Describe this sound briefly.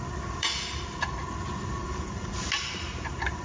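Removed vehicle seat's metal folding and recline mechanism, clicking and clunking as the seatback is worked and folded down: about six sharp, irregular clicks over a steady low rumble.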